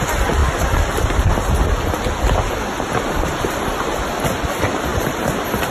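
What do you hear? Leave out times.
Mules and horses walking a wooded trail, hooves stepping through dry leaves in irregular thuds.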